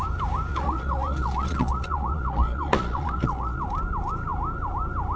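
Emergency vehicle siren in a fast yelp, sweeping up and down about three times a second, with sharp cracks of gunfire about two and a half seconds in and again near the end.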